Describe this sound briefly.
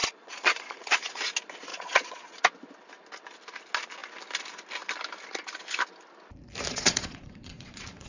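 Grocery delivery packaging being handled and unpacked by hand: dense crinkling and rustling with many small sharp crackles and taps.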